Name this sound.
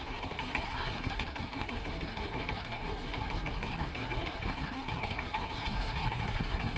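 power tiller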